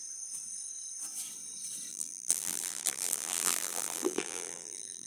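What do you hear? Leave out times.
Steady high-pitched insect chorus, with several pitches held at once, at a forest edge.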